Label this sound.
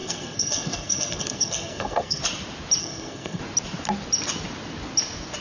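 small animal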